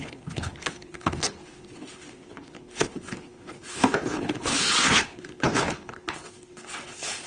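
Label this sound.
shrink wrap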